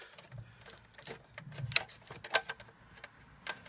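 Irregular small clicks and taps of wires and connectors being worked loose by hand from an RV power converter's terminals, about eight sharp clicks in four seconds.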